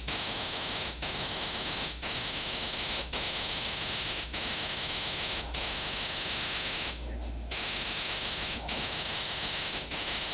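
Gravity-feed air spray gun hissing as compressed air from a homemade scrap-built compressor blasts through it. The hiss comes in bursts about a second long broken by short gaps, with a longer pause about six and a half seconds in.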